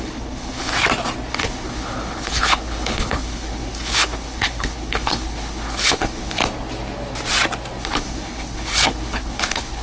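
Pokémon trading cards being flipped through one at a time in the hand, each card slid off the front of the stack and tucked to the back with a short sharp flick, roughly once or twice a second.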